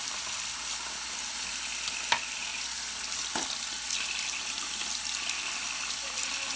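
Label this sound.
toothbrush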